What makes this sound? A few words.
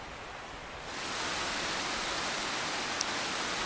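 waterfall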